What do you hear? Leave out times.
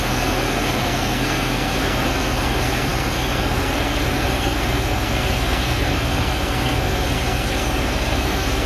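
Engine of the sand-unloading dredge pump running steadily with a low drone, under a continuous rush of pumped water and sand slurry.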